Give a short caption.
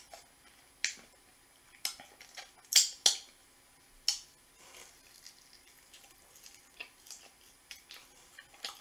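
A person eating fried chicken wings and onion rings close to the microphone: faint, irregular wet mouth clicks and smacks with chewing, a few louder smacks standing out now and then.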